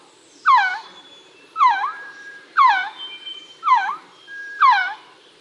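Resplendent quetzal calling: a mellow whistled note that slurs down and turns up at the end, repeated about once a second. Other birds whistle faintly behind it.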